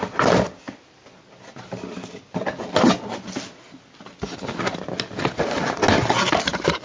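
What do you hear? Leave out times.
A cardboard subscription box being handled and turned inside out: irregular rustling, creasing and tearing of cardboard with scattered clicks and scrapes, stopping and starting in short bursts.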